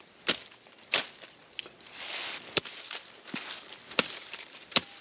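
Footsteps through leaf litter and twigs on a woodland floor: a sharp crunch or snap about every two-thirds of a second, with a spell of leaf rustling near the middle.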